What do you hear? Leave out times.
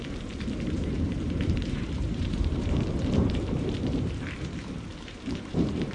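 Iwata Eclipse airbrush spraying paint.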